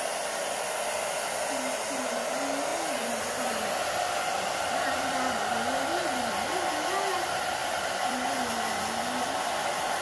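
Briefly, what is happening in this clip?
Handheld UNIX hair dryer running steadily, blowing on a dog's wet fur.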